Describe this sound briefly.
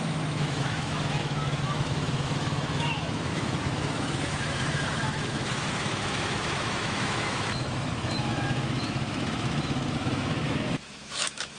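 Outdoor ambience with birds chirping repeatedly in short rising calls.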